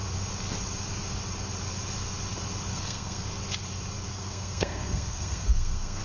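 Steady low hum with a hiss over it in a butcher's cutting room, while a knife cuts through a beef chuck. There are a few faint clicks from about two and a half seconds in, and one low thump near the end.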